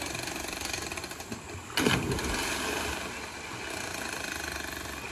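A person splashing into a deep stream pool after a jump from a rock ledge: one loud splash about two seconds in, over a steady rushing noise.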